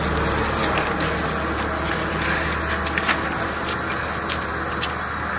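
Steady outdoor ambience: a constant high insect drone over hiss and a low hum, with scattered faint clicks.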